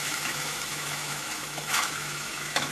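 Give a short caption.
Sauce sizzling in a hot frying pan while a wooden spatula stirs and scrapes through it.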